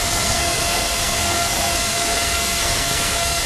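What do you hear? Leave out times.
GEnx turbofan jet engine decelerating: a steady rush of air with a whining fan tone and its overtones, falling slowly in pitch as the 18-blade carbon-fibre fan spools down.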